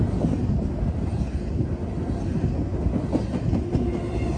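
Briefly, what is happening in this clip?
Double-stack intermodal freight train rolling past close by: a steady rumble of wheels with irregular clacking over the rail joints and a faint wheel squeal.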